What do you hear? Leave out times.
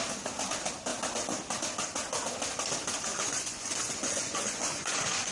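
Skateboard wheels rolling over rough street pavement: a steady gritty rattle full of rapid clicks.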